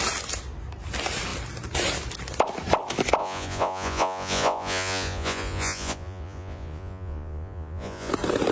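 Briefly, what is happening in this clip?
Hard household items being handled and set down.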